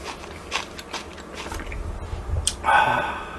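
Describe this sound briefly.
Close-up chewing of a mouthful of jajangmyeon noodles, with small wet mouth clicks.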